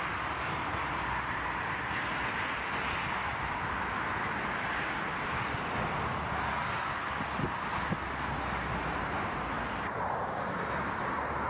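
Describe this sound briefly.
Steady roar of rear-engined twin jet airliners' engines heard near the runway, mixed with strong wind on the microphone.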